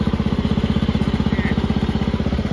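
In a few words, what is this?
tractor engine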